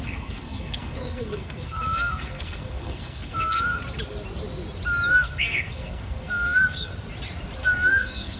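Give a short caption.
Birds chirping steadily over a low background rumble.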